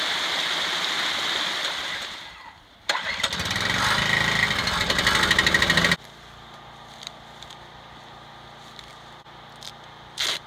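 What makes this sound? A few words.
generator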